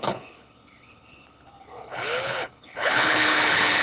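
Cordless drill driving a screw into a wooden 2x4: a light tap near the start, a short blip of the motor about two seconds in, then the motor runs steadily from about three seconds on as the screw goes in.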